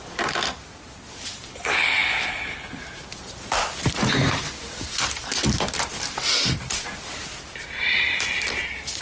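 Handling and movement noises in a small room: a run of sharp knocks and clicks in the middle, with soft hissing patches before and near the end.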